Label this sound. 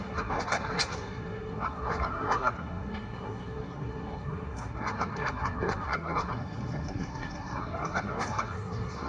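goose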